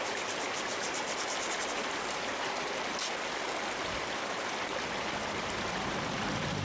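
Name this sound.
stream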